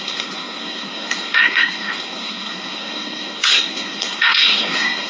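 Computer keyboard keys tapped slowly, a handful of separate keystrokes spread over several seconds, the sharpest one near the end.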